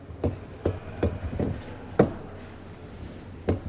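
About six sharp, irregular taps on a laptop's keys or trackpad button, picked up by the podium microphone over a low room hum. The loudest tap comes about two seconds in and the last one near the end.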